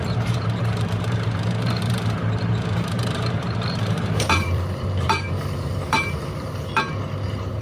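Steady hum of an engine running, joined about halfway through by a hammer striking metal: five ringing blows at an even pace, a little under a second apart.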